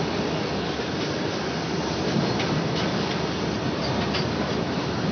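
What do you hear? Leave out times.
Empty BOBSN hopper wagons of a freight train rolling past close by: a steady rumble of steel wheels on the rails, with a few scattered clicks and knocks.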